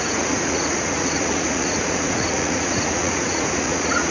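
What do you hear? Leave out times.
Summer insect drone, steady and high, with a faint evenly repeated chirping.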